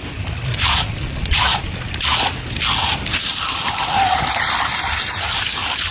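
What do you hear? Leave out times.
Micro RC boat churning through shallow water, throwing a spray of wake.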